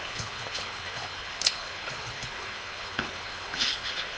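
A handful of faint, irregular clicks from a computer mouse as windows are switched, over a low room hiss.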